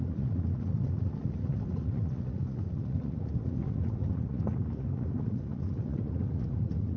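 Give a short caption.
Road noise inside a vehicle's cabin while it drives on a gravel road: a steady low rumble of tyres and engine, with scattered small clicks of gravel under the tyres.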